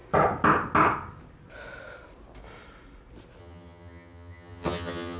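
Three quick knocks about a third of a second apart, each with a short ringing tail, then near quiet.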